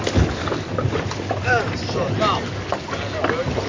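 Twin Suzuki outboard motors idling in a steady low hum, with wind on the microphone.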